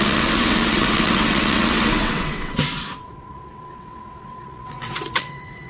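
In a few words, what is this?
car engine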